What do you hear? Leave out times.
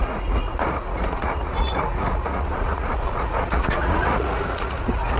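Several light clicks and taps as a screw is driven into a motorcycle's air filter cover by hand, over a steady low rumble.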